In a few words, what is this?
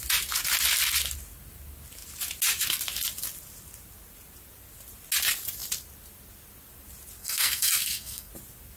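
plastic bag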